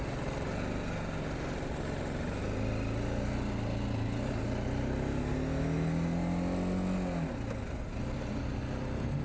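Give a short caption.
BMW G310GS motorcycle's 313 cc single-cylinder engine riding in traffic, heard from the bike, over a steady rush of wind and road noise.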